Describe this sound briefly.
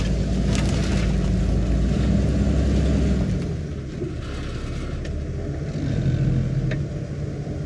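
A 1996 Ford F-150 pickup's engine running as the truck reverses slowly over leaf litter, with a few sharp crackles from twigs and leaves under the tyres.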